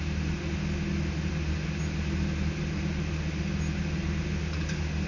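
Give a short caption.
Steady low drone inside the cockpit of an Airbus A319-115 on the ground after landing, its CFM56 turbofan engines at idle with the cockpit fans running.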